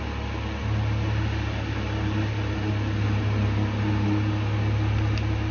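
Electric fans running close by: a steady hum with a low drone that gets louder about half a second in.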